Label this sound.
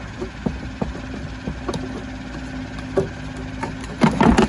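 power drill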